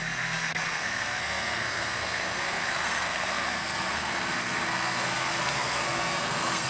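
John Deere 7530 tractor's six-cylinder diesel engine running steadily under load while pulling a plough, slowly growing louder as the tractor approaches.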